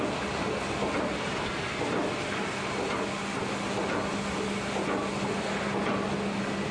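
Log unscrambler and chain log conveyor running: a steady mechanical clatter with a constant hum, as the chain arms carry a large log up onto the conveyor.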